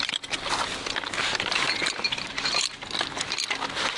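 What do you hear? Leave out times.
Metal clicks and clatter of Ak 4 (G3-pattern) rifle parts being handled during field stripping. Many sharp, irregular clicks come close together.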